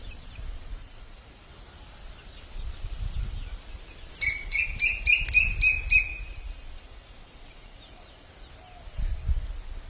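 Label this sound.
bird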